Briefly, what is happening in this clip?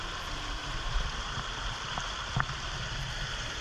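Mountain river water rushing steadily.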